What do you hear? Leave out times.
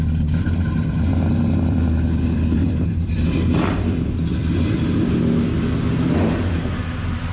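Modified 327 small-block V8 with coated headers running and pulling the car away.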